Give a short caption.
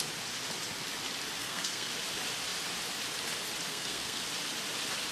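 Heavy hurricane rain falling steadily onto a flooded street, a constant hiss with scattered sharper drips close by.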